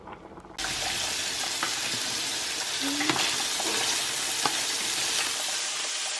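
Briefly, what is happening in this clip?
Diced bacon cubes frying in oil in a stainless steel pan.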